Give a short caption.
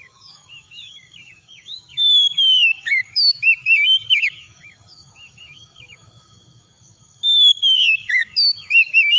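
Oriental magpie-robin singing.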